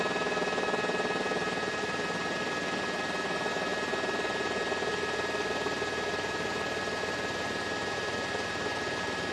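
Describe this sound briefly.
Steady helicopter noise, a constant high engine whine over a rushing hum, unchanging throughout.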